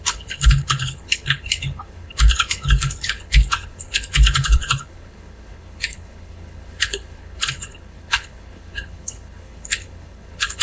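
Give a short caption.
Typing on a computer keyboard.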